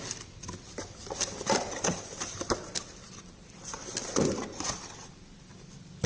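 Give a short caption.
Watch packaging being handled and cleared away: cardboard and paper rustling and crinkling in irregular bursts, with clicks and knocks from the hexagonal watch tins and their lids.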